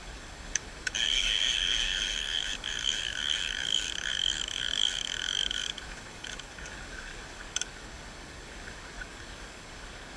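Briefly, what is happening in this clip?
Fly reel's ratchet check giving a fast run of clicks that blur into a buzz, as line runs through the reel while a hooked salmon is played.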